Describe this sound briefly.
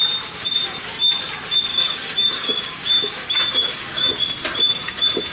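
A small animal or bird chirping.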